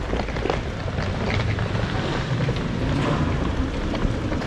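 Street noise: a steady low rumble of traffic with some wind on the microphone.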